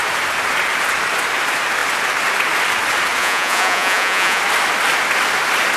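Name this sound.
audience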